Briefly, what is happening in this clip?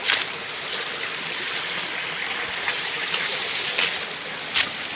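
Shallow stream running over rocks, a steady rush of water.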